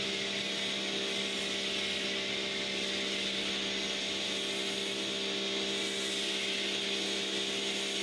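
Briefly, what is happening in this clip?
Rock&Rocker electric pressure washer's motor and pump running with a steady whine under the hiss of the spray.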